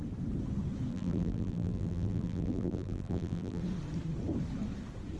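Steady low wind rumble buffeting the microphone out on open river water, with the sound of the water moving around the boat underneath.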